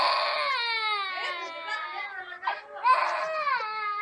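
A baby crying: a long wail that starts suddenly and falls in pitch, then a second, shorter wail about three seconds in.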